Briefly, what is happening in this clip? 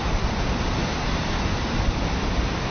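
Cyclone rain and wind.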